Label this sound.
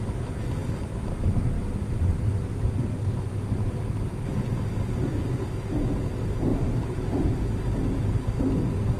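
ambient noise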